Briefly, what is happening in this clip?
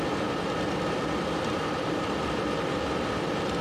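Steady car road noise heard inside the cabin: engine and tyres on a snow-covered road at low speed.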